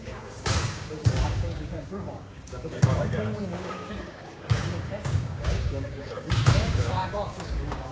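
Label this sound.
ball bounce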